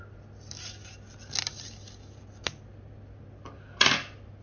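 Cellophane shrink-wrap being picked at and torn off a card-deck box: scattered crackles and a sharp click, then a louder rip of the plastic film about four seconds in.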